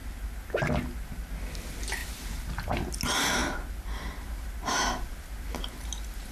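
A swallow of water drunk from a plastic bottle, then two breathy exhales, the louder just past halfway and a softer one about a second and a half later.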